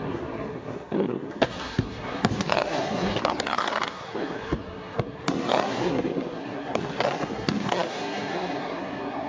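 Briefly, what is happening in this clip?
Multibreak aerial firework shells bursting one after another in a dense, near-continuous barrage of bangs and crackling.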